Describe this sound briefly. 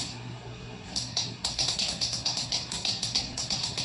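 Harbor Breeze Pawtucket ceiling fan running at speed, its motor giving a steady low hum.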